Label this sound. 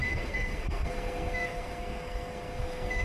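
printer control panel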